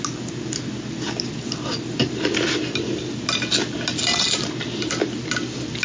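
Close-up chewing of a mouthful of asparagus and white rice, with a plastic fork tapping and scraping on a plate in scattered short clicks, busiest a little past the middle.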